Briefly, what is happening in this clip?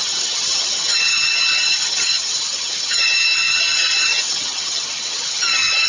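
Electric grinder grinding the paint off the steel front wing of a classic Mini to take away bubbles in the paint and the rust beneath them. It makes a steady grinding hiss, and a higher whine comes and goes several times.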